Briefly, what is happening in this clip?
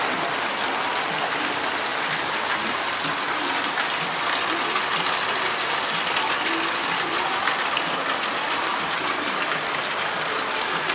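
Heavy typhoon rain falling steadily, splashing onto standing floodwater and hard surfaces.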